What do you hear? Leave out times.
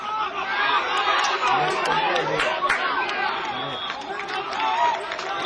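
A group of people shouting and cheering together, many voices overlapping.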